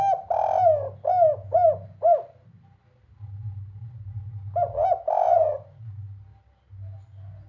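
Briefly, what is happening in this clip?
Caged spotted dove (derkuku), a 'kuk 3' singer, cooing.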